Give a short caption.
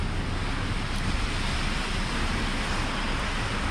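City traffic noise on wet streets.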